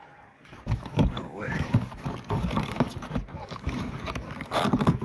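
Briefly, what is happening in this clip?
Objects being shifted around in a cardboard box: irregular knocks, scrapes and rustling of cardboard, glass and metal items being handled.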